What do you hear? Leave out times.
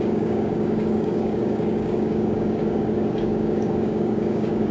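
Home-built tornado vortex machine running, its fans giving a steady electric motor hum.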